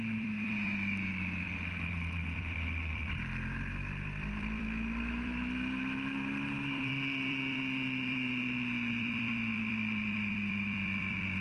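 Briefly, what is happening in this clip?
YCF 125cc four-stroke pit bike's single-cylinder engine heard from on board at full racing pace.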